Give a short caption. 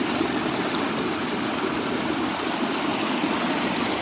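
Shallow rocky stream running over a small cascade: a steady rush of water, with a couple of light clicks.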